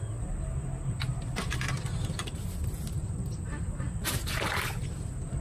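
Fishing tackle being handled at the pond's edge: a few quick light clicks about a second in, then a short rustling burst near four and a half seconds in, over a steady low rumble.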